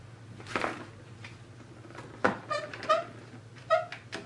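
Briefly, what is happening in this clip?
One-handed bar clamps being ratcheted and knocked into place on a foam-lined Kydex holster press: scattered clicks and knocks.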